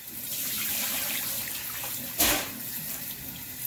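Rice rinse water pouring from a steel pot and splashing into a stainless steel sink. A single sharp knock about two and a half seconds in is the loudest sound.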